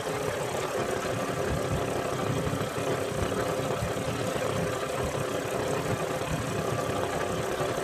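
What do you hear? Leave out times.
Engine of a motorized outrigger boat running steadily under way, a constant hum with no change in speed.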